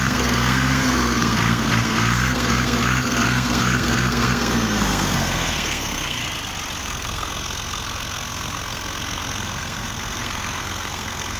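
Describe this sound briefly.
Fiat 480 tractor's three-cylinder diesel engine running steadily, loud and close.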